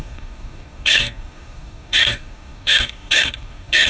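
An airsoft gun firing five single shots, short sharp pops about a second apart at first, then quicker toward the end.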